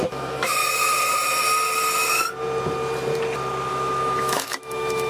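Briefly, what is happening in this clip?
A Kubota tractor's engine runs steadily with a whine from the hydraulics driving a three-point log splitter.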